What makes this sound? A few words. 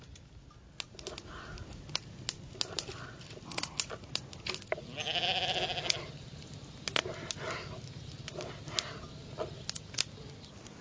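sheep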